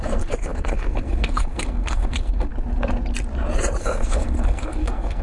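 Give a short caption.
Close-miked eating sounds: wet, clicking chewing of spicy hot-pot food such as lotus-root slices, with chopsticks scraping and rubbing in the plastic tray, over a steady low hum.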